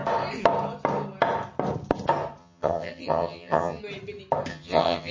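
Wooden pestle pounding dry roasted pepper and ehu (calabash nutmeg) seeds in a mortar, grinding them down for a sauce. Steady rhythmic strikes, about three a second.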